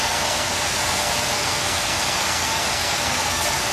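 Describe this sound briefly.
Twin-furnace package boiler firing with its automatic fuel feed running: a loud, steady rushing noise with a faint steady whine and a low hum underneath.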